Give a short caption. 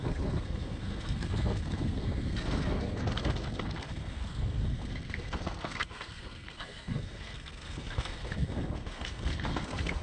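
Downhill mountain bike descending a dirt trail at speed: wind buffeting the camera microphone, tyres running over dirt, roots and stones, with the bike's chain and frame rattling and knocking over the bumps.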